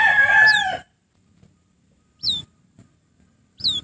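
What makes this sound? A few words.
rooster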